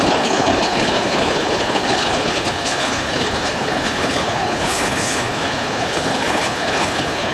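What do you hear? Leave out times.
Long freight train of covered goods wagons, hauled by an FS E655 electric locomotive, rolling past: a steady rumble of wheels on rail with high squealing from the wheels.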